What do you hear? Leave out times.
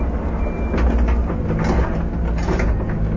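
Diesel heavy-equipment engine running steadily.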